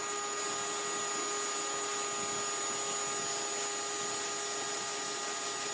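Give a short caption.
Simoniz 1800 PSI / 1.4 GPM electric pressure washer running steadily: a constant motor-and-pump hum with several held tones, over the hiss of the water jet striking concrete.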